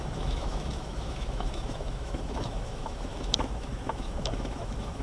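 An off-road vehicle driving slowly along a gravel dirt track: a steady low rumble of engine and tyres, with irregular clicks and knocks from stones and rattles, the sharpest about three seconds in.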